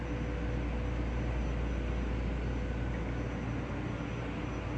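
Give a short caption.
Steady low rumble with a constant mid-pitched hum running through it, swelling slightly and easing again without any sharp event.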